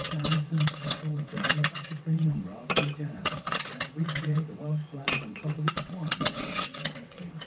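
Metal bar spoon scooping ice cubes from a glass of ice and dropping them into a highball glass: a quick, irregular run of clinks and rattles of ice and metal against glass.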